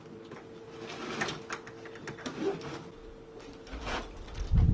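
Light knocks and rustles of a solar panel and its cables being handled and tilted, over a faint steady hum. Near the end a loud low rumble builds up.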